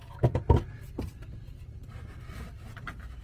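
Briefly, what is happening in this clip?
A metal power-converter box being handled and pushed into place against wooden framing: scattered knocks, bumps and scrapes.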